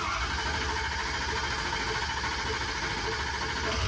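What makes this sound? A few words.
diesel engine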